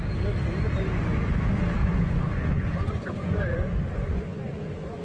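Steady low outdoor rumble under a man's voice speaking in broken fragments.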